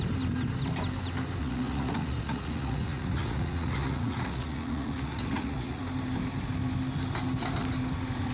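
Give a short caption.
JCB 3DX backhoe loader's diesel engine running steadily while the backhoe digs, with a steady hum that comes and goes.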